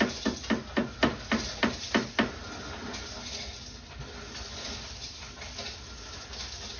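A kitchen utensil strikes sharply and evenly about four times a second, about ten strikes in all, stopping about two seconds in. After that comes a steady sizzling hiss of food cooking on the hot hibachi stone.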